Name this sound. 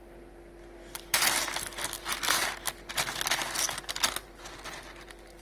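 bubble wrap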